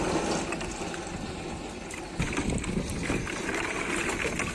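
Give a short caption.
Water sloshing and splashing in a perforated plastic jar as a hand rummages inside it, with small knocks against the plastic and wind buffeting the microphone.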